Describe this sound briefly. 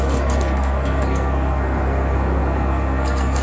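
Denbig portable air conditioner running steadily on its low setting, fan and compressor giving a constant hum with a strong low drone.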